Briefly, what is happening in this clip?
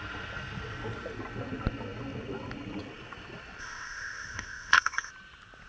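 Underwater sound picked up through a GoPro's waterproof housing just below the surface: a steady hum over low water rumble.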